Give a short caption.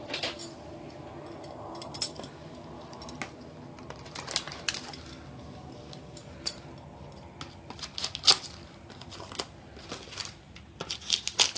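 Cardboard egg-crate pieces and a clear plastic tub being handled: scattered crinkles, scrapes and sharp taps.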